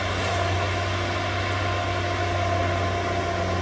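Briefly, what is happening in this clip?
Tigercat M726E forestry mulcher's diesel engine running steadily under load while its mulching head works through brush.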